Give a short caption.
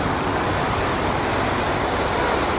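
Steady wash of surf on the shore.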